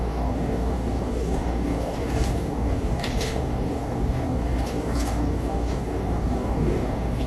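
Stirred gin martini being strained from a metal cocktail shaker into a martini glass: a steady trickle of liquid, with a few faint clinks.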